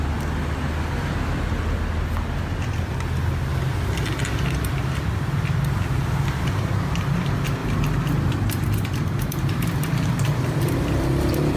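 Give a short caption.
Steady low background rumble of motor traffic, with a few light clicks as a bolt and handle are fitted to a folding bed's metal frame.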